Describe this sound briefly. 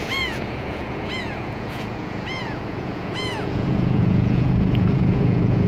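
Gull calling.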